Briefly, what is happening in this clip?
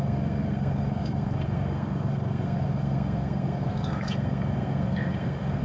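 Steady low hum of a car's engine idling, heard from inside the cabin, with a few faint light clicks scattered through it.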